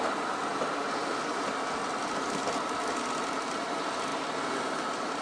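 Steady road and tyre noise of a car driving on a wet road, heard from inside the car, with a brief click just after the start.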